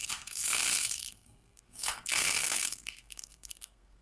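White clay figure crushed and bent in the hands, its hardened outer skin cracking and crumbling in two long crunching bursts, with scattered single cracks between them and another burst starting near the end.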